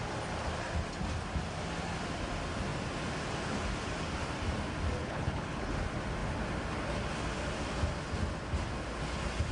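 Inside a Tatra T4D tram running along the track: a steady rolling rumble of wheels on rails, with a few brief knocks.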